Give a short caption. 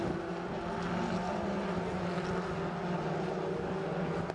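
British Touring Car Championship race cars, their 2.0-litre turbocharged four-cylinder engines running at high revs, loud and steady as the pack goes through a corner.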